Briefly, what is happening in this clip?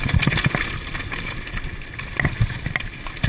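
Norco downhill mountain bike rattling and clattering over a rough, rocky trail at speed, with irregular knocks from rocks and bumps and surging wind rumble on the microphone.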